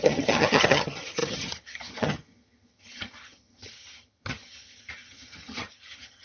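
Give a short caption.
Paper rustling and crinkling as a folded invoice is handled and opened out.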